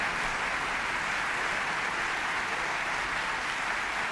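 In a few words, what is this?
applause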